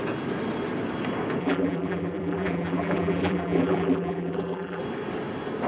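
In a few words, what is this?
telephone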